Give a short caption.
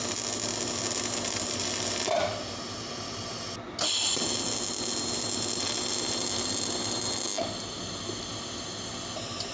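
TIG welding arc tack-welding the steel plate of a Shengyi SX1 hub motor's freewheel clutch to its keyed collar.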